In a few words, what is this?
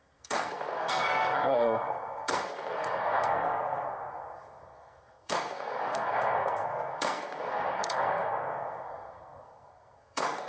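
pistol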